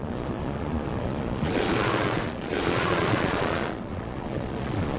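Sea surf washing ashore, with two louder rushes of water, one about two seconds in and another just after.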